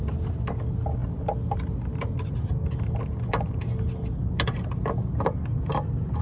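Scattered small plastic clicks and taps as a replacement headlight bulb is worked into its socket at the back of a 1998 Nissan Altima's headlight housing. A low steady hum runs underneath, and the sharpest click comes about three seconds in.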